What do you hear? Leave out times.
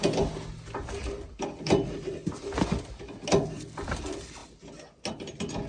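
Irregular light clicks, knocks and scrapes of a mobile-home wheel being worked onto its axle hub by hand.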